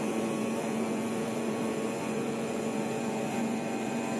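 CNC vibrating-knife cutting machine running, its oscillating knife heads cutting multilayer sound insulation cotton: a loud, steady machine hum with a constant low tone.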